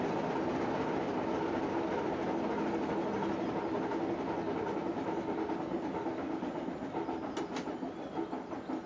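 Class 33 diesel locomotive's Sulzer eight-cylinder engine running as the locomotive draws slowly to a halt at the platform, the sound gradually dying down. A sharp click about seven and a half seconds in and a louder knock just before the end.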